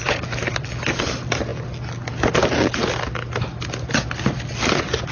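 Crinkling and rustling of a plastic wrapper being worked open to pull out a new box of chalk pastels, with irregular small crackles and taps.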